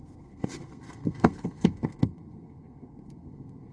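A handful of sharp taps and clicks in the first couple of seconds, then a quieter stretch with one faint click.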